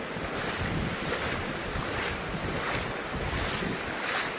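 Wind buffeting the microphone over the steady wash of sea surf, with uneven low rumbling gusts.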